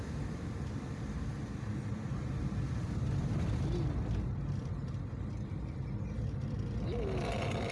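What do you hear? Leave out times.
Car engine and tyre noise heard from inside the cabin while driving uphill.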